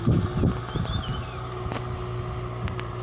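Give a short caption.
Kubota M6040 SU tractor's four-cylinder diesel engine running steadily under load while ploughing.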